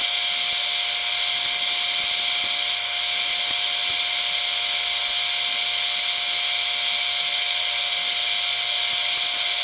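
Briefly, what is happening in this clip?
Lathe spinning acrylic pen blanks while a turning tool cuts them round: a steady high hiss of shaving plastic over a constant motor whine.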